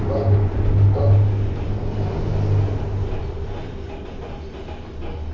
This recording was done on December 31st 2009 with a stereo pair of condenser microphones, a contact mic, and a bullhorn. The house was abandoned and boarded up after a fire.
Detroit, MI, USA